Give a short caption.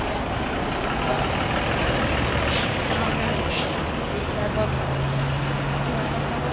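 Mercedes-Benz Citaro city bus engine running as the bus pulls past and drives away, over steady street traffic noise.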